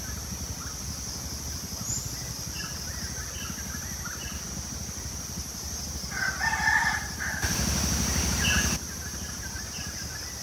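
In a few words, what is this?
ambience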